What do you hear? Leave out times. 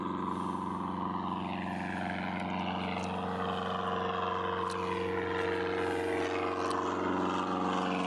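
Single-engine floatplane at takeoff power: its piston engine and propeller make a steady, even drone that grows gradually louder as the plane lifts off the water and climbs.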